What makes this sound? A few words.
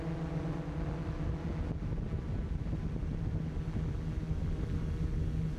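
drone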